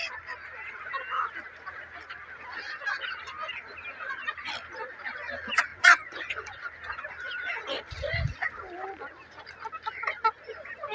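A large flock of chickens clucking and calling over one another, many short overlapping calls with no pause. A sharp click stands out about six seconds in, and a short low thump comes near eight and a half seconds in.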